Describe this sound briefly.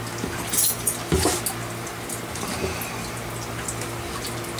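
Clear vinyl tubing being worked onto a white plastic pipe fitting by hand.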